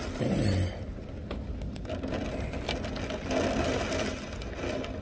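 Heavy rain beating on a small wooden shooting house, heard from inside as a dense, even patter of drops.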